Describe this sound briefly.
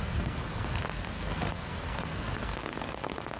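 Steady rain falling and pattering on surfaces, with many close drops ticking.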